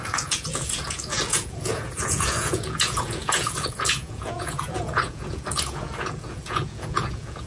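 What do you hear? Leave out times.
Two people chewing food eaten by hand.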